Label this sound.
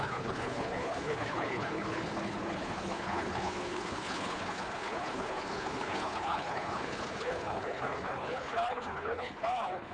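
race car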